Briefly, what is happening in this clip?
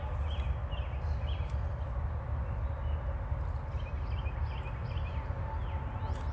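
Outdoor pond-side ambience: a steady low rumble with a faint constant hum.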